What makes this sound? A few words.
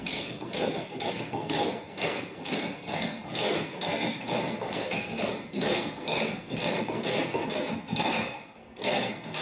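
car jack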